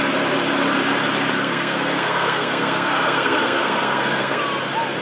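Steady outdoor background din, with a couple of faint short chirps near the end.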